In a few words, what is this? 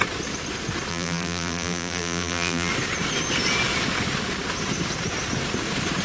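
insect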